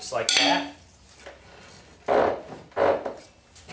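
Two short metallic clunks, about two and three seconds in, as the rusty rear trailing arm of a 2002 Mitsubishi Lancer is worked loose from the car.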